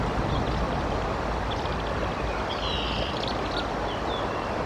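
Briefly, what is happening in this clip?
Steady wind buffeting the nest-cam microphone with rain, a low booming under an even hiss.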